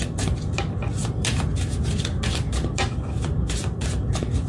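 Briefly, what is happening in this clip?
A deck of tarot cards shuffled by hand: a continuous run of soft, rapid card flicks.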